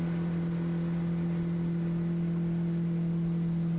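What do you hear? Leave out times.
Mercury jet outboard on a jet boat running at a steady cruising speed.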